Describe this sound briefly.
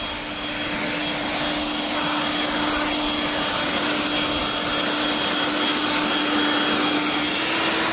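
Corded electric Bosch UniversalGardenTidy 3000 garden blower-vacuum running, blowing leaves: a steady motor whine over rushing air.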